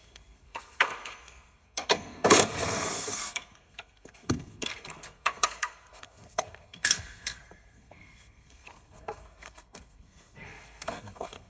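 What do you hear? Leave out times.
Scattered clicks, knocks and clanks of hand tools against metal as the Toyota Auris hybrid battery pack and its mounting brackets are worked loose.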